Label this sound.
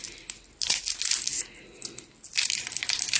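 plastic packet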